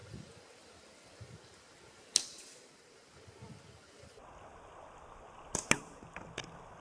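Slingshot shooting at apples: a single sharp crack about two seconds in, then two close sharp cracks about five and a half seconds in and a lighter click just after, as the shots are fired and the ammo strikes the apple and boulder. A steady creek rush runs underneath.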